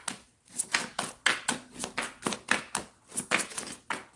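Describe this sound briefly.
Tarot deck being shuffled by hand.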